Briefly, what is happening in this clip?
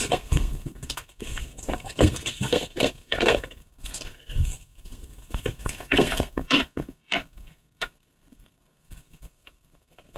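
Irregular taps, clicks and scrapes of small plastic Littlest Pet Shop toy figures being handled and set down on surfaces, mixed with rubbing and bumping from a handheld camera being moved around.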